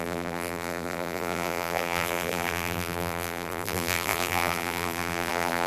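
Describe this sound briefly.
Small waves and a dog's wake lapping and washing over the shoreline.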